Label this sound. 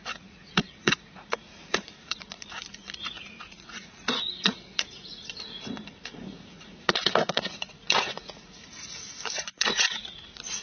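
metal tool on rock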